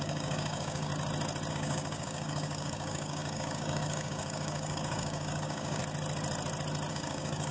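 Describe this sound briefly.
International Cub 154 Lo-Boy tractor's four-cylinder flathead engine running steadily, freshly rebuilt with new piston rings.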